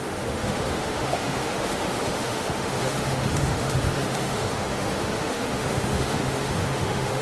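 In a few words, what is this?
river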